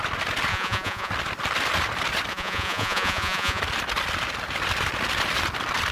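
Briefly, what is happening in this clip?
Wind rushing over the microphone of a motorcycle at motorway speed: a steady hiss broken by frequent crackling buffets, over a low rumble from the road and the bike.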